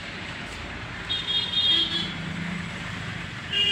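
Steady road traffic noise with vehicle horns honking: a high-pitched horn about one and a half seconds in, a lower one just after, and another near the end.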